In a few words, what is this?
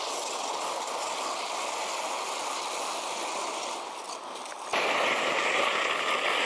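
skis on snow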